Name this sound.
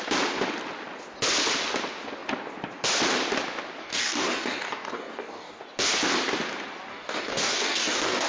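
fireworks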